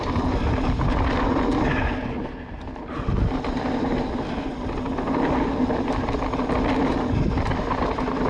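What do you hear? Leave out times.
Mountain bike riding fast down a dirt trail: a steady rush of tyre noise, drivetrain and frame rattle, and wind on the camera microphone.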